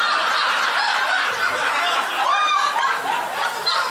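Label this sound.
audience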